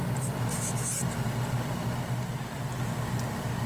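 Felt-tip marker writing on paper: a few short strokes in the first second or so, over a faint steady low hum.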